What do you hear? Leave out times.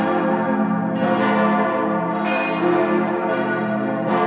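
Full peal of four large swinging bronze church bells, cast by Rüetschi of Aarau in 1904 and tuned to an F major chord (F A c f), the heaviest about 8 tonnes.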